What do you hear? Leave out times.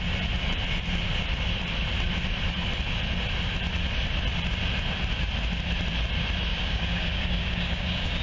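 Covered hopper cars of a BNSF grain train rolling past: a loud, steady noise of steel wheels running on the rails.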